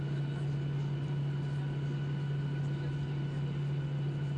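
Steady, loud cabin drone of a Boeing 737-800's CFM56-7B engines: a strong low hum with fainter steady high whines above it, unchanging throughout.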